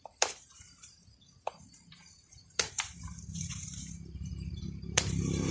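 Pruning scissors snipping small shoots and leaves from the lower trunk of a bonsai: a handful of sharp, separate snips. From about three seconds in, a low steady rumble builds up underneath and becomes louder than the snips.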